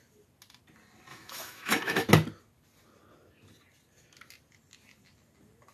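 Brief clatter of objects being handled close to the microphone about one and a half seconds in, then a couple of faint clicks; otherwise a quiet room.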